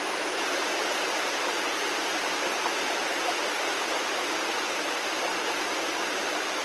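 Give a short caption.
Steady rainfall: an even hiss without breaks or changes.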